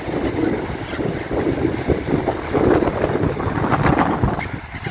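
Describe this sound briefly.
A flock of gulls calling in scattered short cries around the camera, with wind gusting on the microphone.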